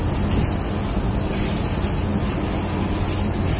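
Steady low drone of ship engines under a constant rushing noise.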